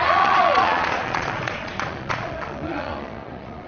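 A few onlookers clapping and cheering, with one rising-and-falling shout near the start. The clapping is loudest in the first second and dies away over the next two.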